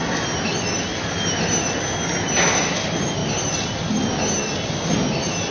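Sweet packing machine running, its chain infeed conveyor carrying sweets: a steady mechanical clatter and hum, with a brief louder burst of noise about halfway through.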